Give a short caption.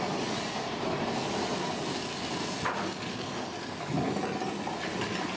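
Mine-train roller coaster cars running along a steel track: a loud, continuous rattle and rumble of wheels over rails.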